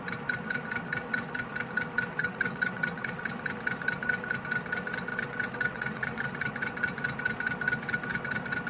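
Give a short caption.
Colchester Student lathe running with a thick steel plate spinning in its four-jaw chuck, a steady machine hum.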